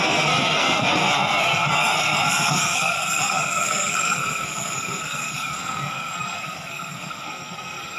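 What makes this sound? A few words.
train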